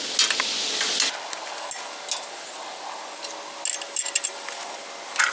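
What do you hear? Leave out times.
Scattered metal clicks, knocks and scraping of hand tools working on a steel hay rake frame.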